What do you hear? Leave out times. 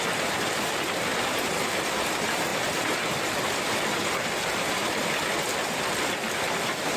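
Heavy rain falling steadily on a clay tile roof.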